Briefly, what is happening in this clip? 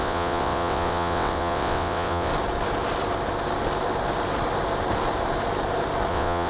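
Ural Retro sidecar motorcycle's flat-twin engine running at a steady cruising speed, mixed with wind and road noise.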